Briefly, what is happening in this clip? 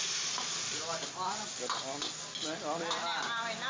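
Metal ladle clanking and scraping against a carbon-steel wok during stir-frying, over a steady sizzle of food in hot oil.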